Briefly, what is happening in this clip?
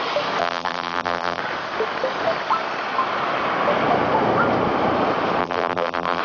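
Steady road traffic noise, an even rush of engine and tyre sound, with a fuel tanker truck close by. Faint short high tones are scattered through it.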